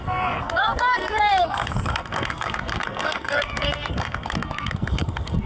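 High-pitched shouting voices with no clear words, then a run of sharp, irregular clicks from about two seconds in.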